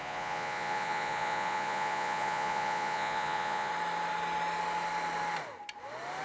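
Heat gun switched on, its fan whine rising to speed within about a second, then running steadily. Just before five and a half seconds in it is switched off, a click follows, and it is switched straight back on and spins up again. It is warming leftover adhesive foam so it can be cleaned off.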